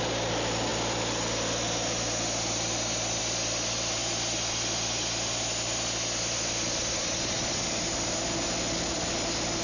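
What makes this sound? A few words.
air compressor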